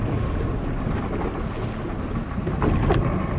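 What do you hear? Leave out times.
Wind buffeting the microphone over the rush of choppy sea around a small open wooden boat, a steady low noise throughout.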